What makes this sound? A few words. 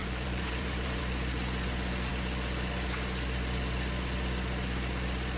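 gunshot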